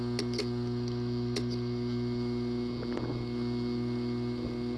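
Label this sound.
hard drive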